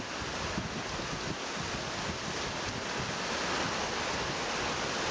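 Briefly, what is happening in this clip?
Heavy thunderstorm rain falling steadily, with wind buffeting the microphone.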